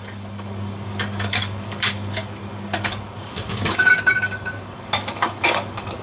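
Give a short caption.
Kitchen utensils being handled: a spoon, small plastic containers and a mug clinking and knocking on a countertop.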